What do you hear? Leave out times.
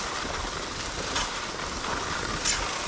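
Skis sliding and carving down groomed snow, a steady rushing scrape that swells and eases with the turns, mixed with wind buffeting the body-worn camera's microphone.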